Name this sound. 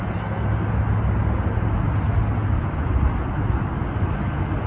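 outdoor ambience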